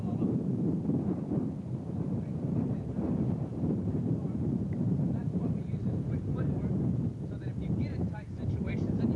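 Wind buffeting a camcorder microphone: a loud, steady low rumble, with faint indistinct voices showing through near the end.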